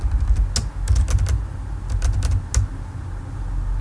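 Typing on a computer keyboard: irregular clicking keystrokes, each with a dull low thud, a few a second with short pauses between them.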